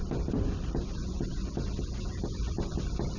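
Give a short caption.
Marker writing on a whiteboard.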